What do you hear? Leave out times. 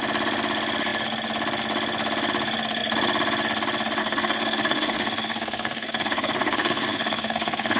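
Small metal lathe running with a slitting saw spinning on a mandrel in the chuck.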